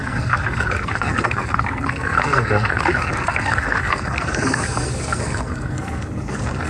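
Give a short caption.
Water lapping and splashing against the hull of a canoe under way, a steady wash with many small crackling drips and slaps.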